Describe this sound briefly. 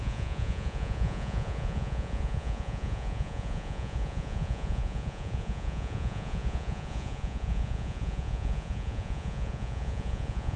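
Car driving on a freeway.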